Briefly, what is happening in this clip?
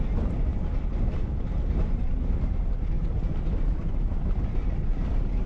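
Vehicle engine and tyre noise on a dirt road with wind on the microphone.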